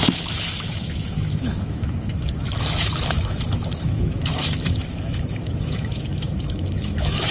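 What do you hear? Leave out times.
Steady low hum of an idling boat motor.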